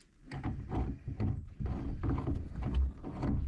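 Irregular light clicks and knocks of hands handling hose fittings and hardware, over a low rumble.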